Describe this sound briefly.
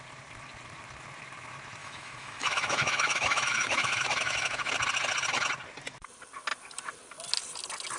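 Coconut cream boiling down in a pan, bubbling and crackling as it reduces toward latik.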